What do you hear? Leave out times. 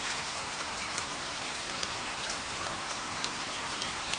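Steady rain falling: an even hiss with many scattered sharp drop ticks.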